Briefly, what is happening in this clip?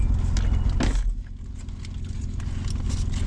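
Steady low rumble inside a car cabin, with scattered light clicks and rustles.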